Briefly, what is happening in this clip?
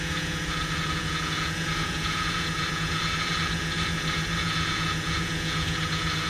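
Snowmobile engine pulling away.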